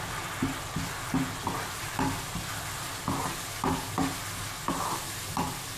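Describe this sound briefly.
Metal spoon stirring roasted gram flour into a thick tamarind-jaggery gravy as it cooks in a pan on the stove.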